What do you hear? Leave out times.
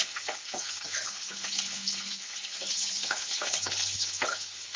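Ginger-garlic paste, slit green chilli and curry leaves sizzling in hot oil in a non-stick kadai, stirred with a wooden spatula that scrapes and taps the pan many times. A low steady hum runs underneath.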